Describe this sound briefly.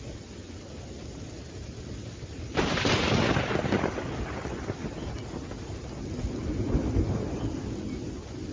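Thunderstorm with rain.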